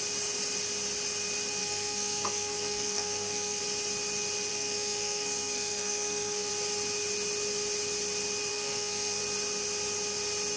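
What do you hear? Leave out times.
JET wood lathe with a steady low electrical hum.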